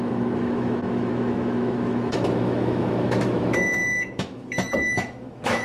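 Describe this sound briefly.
Microwave oven: a short beep as a button is pressed, a click as it starts.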